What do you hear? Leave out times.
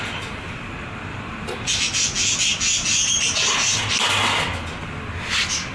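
Combination pliers cutting the thin wire bars of a bird cage.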